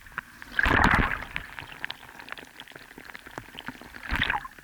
Santa Croce. Seashore. - Sta. Croce seashore high quality
Sorgenti di Aurisina Province of Trieste, Italy